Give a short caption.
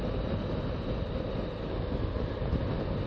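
Suzuki Bandit motorcycle's inline-four engine running at road speed, with wind and road noise, growing a little louder over the stretch.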